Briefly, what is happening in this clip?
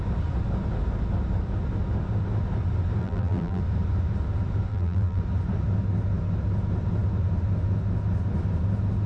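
Kinki Sharyo light rail car running at a steady speed, heard from inside the car: a loud, even low rumble of the wheels on the track with a thin steady tone above it.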